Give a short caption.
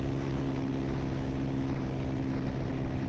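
A 150 cc single-cylinder motorcycle engine, bored out with a 190 cc big-bore kit, running at a steady cruise.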